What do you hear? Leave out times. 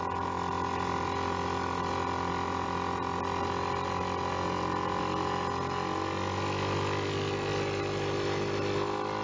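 Vintage two-stroke outboard motor running under way, with wake and spray hissing along the hull.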